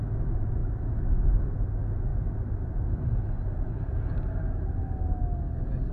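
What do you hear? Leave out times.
Steady road and tyre rumble of a moving car, heard from inside the cabin by a dash camera.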